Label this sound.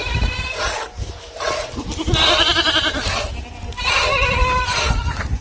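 goat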